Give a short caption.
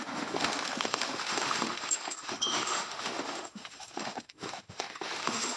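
A plastic granola bag crinkling while granola clusters are shaken out of it into a bowl.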